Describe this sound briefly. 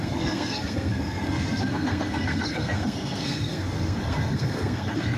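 Double-stack intermodal well cars rolling past, a steady, even rumble of steel wheels on rail with brief high wheel squeaks now and then.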